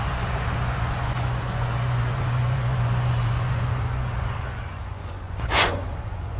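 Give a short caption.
Steel wool rubbing on a small metal fishing-reel part.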